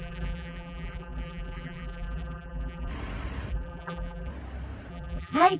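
Steady low rumble of a vehicle engine running nearby, with a sharp click at the start. It cuts off about five seconds in and a woman's voice follows.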